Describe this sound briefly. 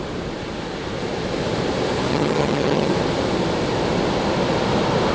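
Ocean surf washing on a beach: a steady rush of water.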